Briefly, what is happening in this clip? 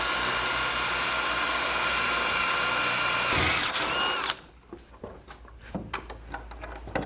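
Electric drill boring a hole through a wooden staging-horse crosspiece.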